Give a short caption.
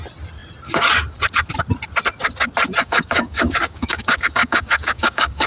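Kitchen knife chopping raw chicken fillet into small pieces on a wooden cutting board.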